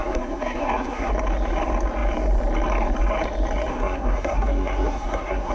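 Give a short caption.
Steady riding noise picked up by a mountain bike's handlebar-mounted camera: a constant low rumble with a rush of road and bike noise over it.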